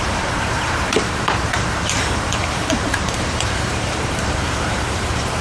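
A short run of about eight sharp plastic clicks and knocks from white PVC irrigation pipe and its tee fittings being handled, the first two the loudest, spaced unevenly over two or three seconds, over a low steady background.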